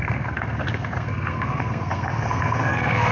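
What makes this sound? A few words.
motorcycle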